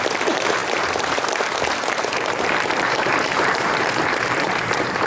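Audience applauding: steady clapping from many hands, which stops shortly after the end.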